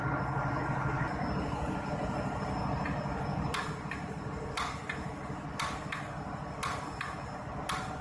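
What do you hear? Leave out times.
Steady machinery hum.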